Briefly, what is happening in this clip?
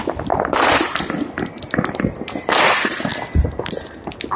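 Fireworks and firecrackers going off: scattered pops and bangs.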